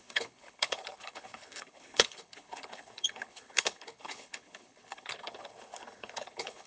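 Sizzix Big Shot die-cutting machine being hand-cranked, pulling a plate sandwich with a stitched metal die through its rollers to cut cardstock. It makes a continuous run of irregular clicks and knocks, with a sharper knock about two seconds in.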